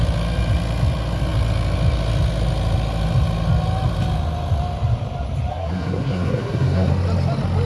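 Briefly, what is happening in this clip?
Diesel farm tractor engines running steadily under load as they drag levelling blades through loose soil, a continuous low rumble.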